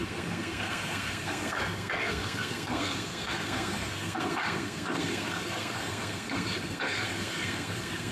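Garlic frying and sizzling in olive oil in a pan, with a metal ladle stirring and scraping against the pan in short, uneven strokes about once a second.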